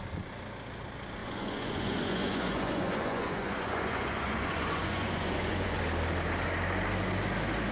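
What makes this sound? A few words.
truck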